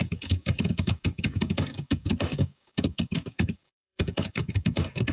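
Typing on a computer keyboard: quick runs of keystrokes, broken by two short pauses about two and a half and three and a half seconds in.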